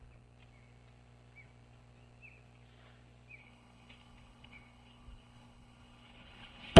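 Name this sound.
osprey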